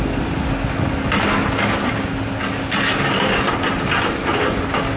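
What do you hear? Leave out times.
Caterpillar 315C hydraulic excavator working.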